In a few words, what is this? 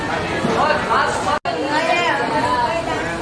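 voices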